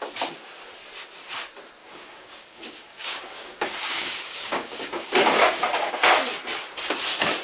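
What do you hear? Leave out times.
Two people sparring at sticky hands (chi sao): quick slaps and rubs of arms and hands with scuffing feet.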